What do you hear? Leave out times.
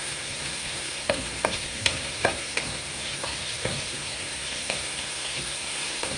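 Pieces of heart and kidney sizzling in oil in an aluminium wok while a wooden spatula stirs them.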